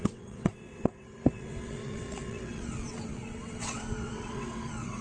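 Radio-controlled model CAT 5110 excavator at work: sharp clicks about two to three a second for the first second and a half, then a steady motor hum with whining tones that glide up and down as the upper body swings round.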